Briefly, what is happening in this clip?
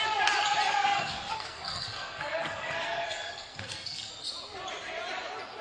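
A basketball being dribbled on a hardwood gym floor, with short sharp bounces, under shouting voices of players and spectators that echo around the gym.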